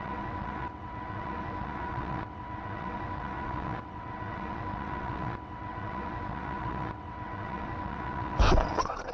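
Boat engine running steadily with rushing water and wind noise, a thin steady whine over a low drone. Two loud crackling bursts near the end.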